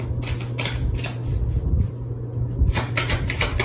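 Tarot cards being shuffled and handled: a run of irregular crisp flicks and snaps, with a quick cluster about three seconds in, over a steady low hum.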